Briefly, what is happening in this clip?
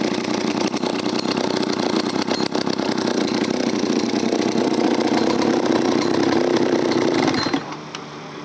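Freshly rebuilt Jobu M5 two-stroke chainsaw running on its first start after the rebuild.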